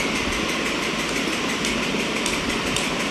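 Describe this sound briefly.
Steady mechanical background hum, even and unbroken.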